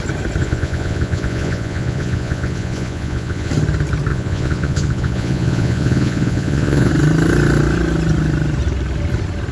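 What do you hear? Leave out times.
Motorcycle engine running steadily as it is ridden, with road and wind noise.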